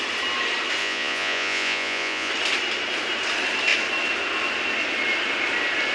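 Steady background roar of a busy metro station concourse near an open exit, with no voices standing out.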